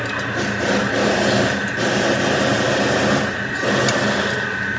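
A steady workshop hum with a high whine, over which come three or four short bursts of rasping and a few sharp metallic clicks as the car's front suspension is worked on by hand.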